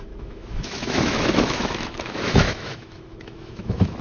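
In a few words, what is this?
crunching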